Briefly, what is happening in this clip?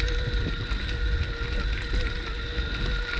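Riding on a bicycle: wind buffeting the microphone and tyre rumble over the track, with a steady whine and scattered sharp clicks and rattles from the bike.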